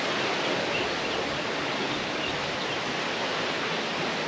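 Steady rush of river water flowing through an old water mill, an even noise that holds at one level throughout.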